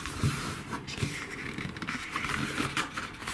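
Pages of a glossy paper booklet being leafed through by hand: a paper rustle with a few light ticks as the pages turn.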